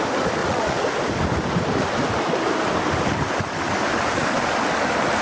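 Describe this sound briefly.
Shallow, fast-flowing muddy stream rushing over a path and splashing down over stones in a small cascade: a steady rushing noise.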